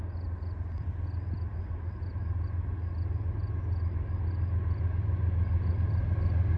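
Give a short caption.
Diesel locomotives of an approaching CSX freight train, a low rumble growing steadily louder as they near.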